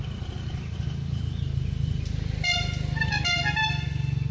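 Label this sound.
outdoor ambience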